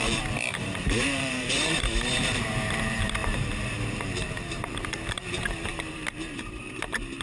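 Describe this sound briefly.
Yamaha motocross bike engine revving up and down as it is ridden round the track, its pitch rising and falling again and again through throttle changes and shifts, with wind rushing on the microphone.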